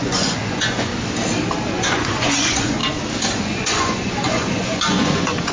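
Steady sizzle of food frying on a hot griddle, with irregular clinks and scrapes of a spoon against stainless steel containers as toppings are spooned out.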